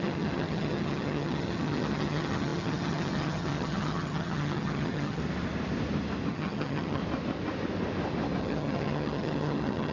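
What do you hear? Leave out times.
Freight cars of a long mixed freight train (covered hoppers, boxcars, gondolas) rolling past at speed: a loud, steady noise of steel wheels on the rails, laced with quick wheel clicks.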